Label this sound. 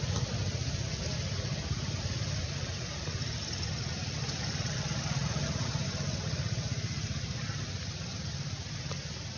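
ambient noise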